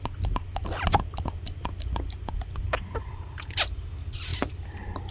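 Close-up ASMR mouth sounds into a microphone: quick wet lip and tongue clicks and smacks, a sharp kiss-like pop about three and a half seconds in, and a brief hiss of air. A louder rustling burst comes near the end.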